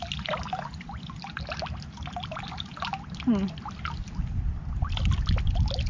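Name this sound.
water splashing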